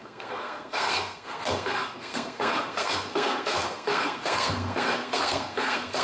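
Hand plane pushed on its side along a shooting board, shaving the end grain of a cutting-board blank: short, even scraping strokes, about three a second, starting about half a second in.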